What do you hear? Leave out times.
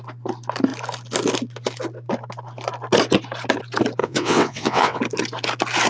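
A cardboard trading-card blaster box being torn open by hand and its foil packs pulled out.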